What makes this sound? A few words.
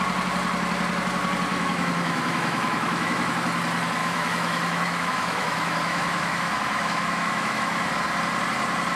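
motorcycle engine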